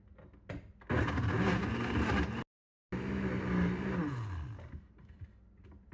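Countertop blender running, chopping frozen strawberries with liquid and yogurt into a smoothie. It starts about half a second in after a couple of clicks, and its motor winds down with a falling pitch to a stop about four and a half seconds in. There is a brief break in the sound midway.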